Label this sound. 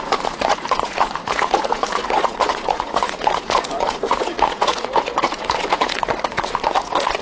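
horse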